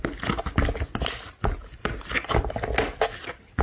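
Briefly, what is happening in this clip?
Hands squeezing, pressing and stretching a soft, glossy slime.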